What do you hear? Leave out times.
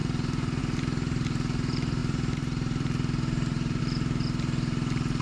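A small engine idling steadily.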